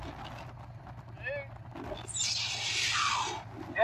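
Harley-Davidson V-twin motorcycle engine running steadily at low road speed. A rush of noise swells about two seconds in and dies away about a second later.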